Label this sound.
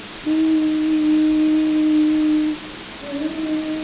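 human voice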